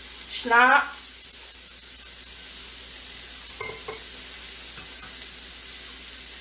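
Hash browns frying in a pan: a steady sizzling hiss.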